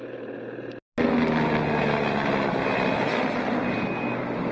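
A heavy engine running steadily, coming in loud after a short break about a second in. Faint evenly spaced reversing beeps begin near the end.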